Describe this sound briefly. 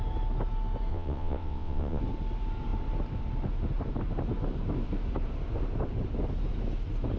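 Nissan 300ZX's V6 and the road and wind noise of the car driving along: a steady, heavy low rumble with irregular short knocks and buffets.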